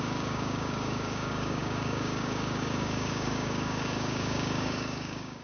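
Poulan riding lawn mower's engine running steadily with a fast, even pulsing. The sound cuts off shortly before the end.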